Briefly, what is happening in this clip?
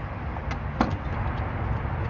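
Scattered light clicks and knocks of parts being handled at an engine's timing-belt end while a new timing belt is fitted, about six in all.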